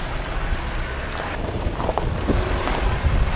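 Jeep Compass SUV driving over a loose dirt and gravel track: a steady low rumble of engine and tyres, with wind noise on the microphone and a few crunches of stones about one and a half seconds in.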